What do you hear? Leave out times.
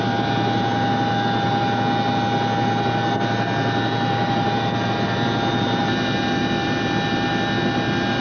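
A CH-47 Chinook helicopter's engines, rotors and transmission drone steadily, heard from inside the cargo cabin.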